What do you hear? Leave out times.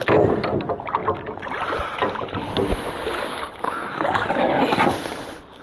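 A small hooked trout splashing and thrashing at the surface beside a rowboat as it is reeled in and lifted out. The splashes come in irregular bursts.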